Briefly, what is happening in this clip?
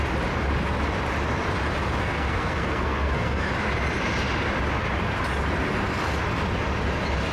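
Norfolk Southern freight train's tank cars and covered hoppers rolling past, a steady rumble of steel wheels on rail.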